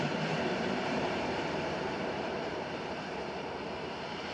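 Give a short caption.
Single Koleje Mazowieckie EN57AKM electric multiple unit running into the platform and passing close by.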